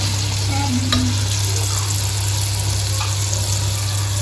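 Pua batter sizzling as it fries in hot oil in a kadai, a steady hiss throughout. A single sharp clink about a second in, and a steady low hum underneath.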